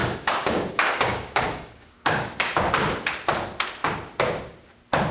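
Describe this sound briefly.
Unaccompanied tap dancing: tap shoes striking the floor in quick, dense rhythmic runs.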